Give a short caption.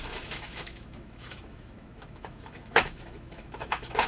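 Trading card box and packs being opened by hand: scattered tearing and crinkling of pack wrappers, with sharp taps and clicks of cards and cardboard.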